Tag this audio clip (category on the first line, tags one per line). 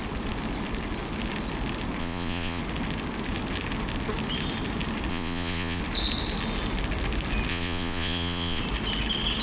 Soundscapes > Nature
alice-holt-forest
nature
phenological-recording
raspberry-pi
sound-installation
weather-data